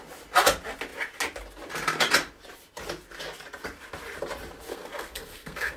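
A cardboard box being opened by hand: the flaps and packaging rustle and scrape in short irregular bursts, with louder crackles about a second and about two seconds in.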